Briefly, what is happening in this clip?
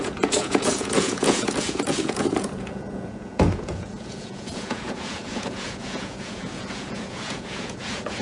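Cloth wiping the plastic casing of a printer: soft, continual rubbing with a few sharp taps.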